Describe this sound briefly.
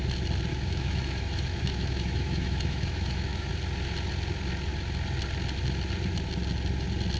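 Cessna 182H's six-cylinder Continental O-470 engine and propeller running steadily, picked up by a camera mounted outside the aircraft.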